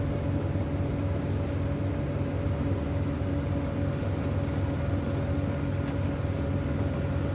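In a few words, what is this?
combine harvester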